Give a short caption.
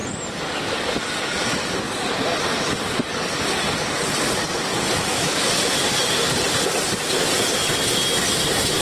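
GWR Castle-class four-cylinder 4-6-0 steam locomotive 4079 Pendennis Castle working a train of carriages past, the running noise of the engine and the carriage wheels clicking over rail joints growing louder as the train draws level.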